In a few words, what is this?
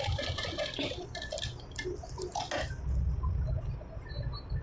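sewing machine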